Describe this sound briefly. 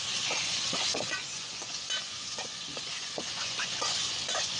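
Chopped onions and tomatoes sizzling as they fry in a metal pan over a wood fire. A steel spoon stirs and scrapes against the pan, making frequent sharp clicks over a steady hiss.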